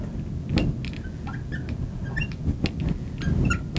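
Marker tip on a glass lightboard while an equation is written: faint, short squeaks and small clicks, scattered irregularly.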